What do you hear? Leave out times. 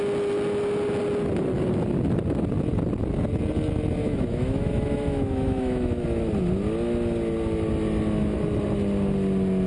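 A BMW S1000RR's inline-four engine racing on track, heard from a camera on the bike. It is held low through a corner with two brief dips.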